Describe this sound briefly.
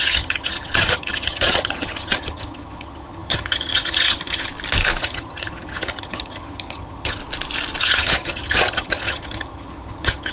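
Foil card-pack wrappers being torn open and crinkled by hand.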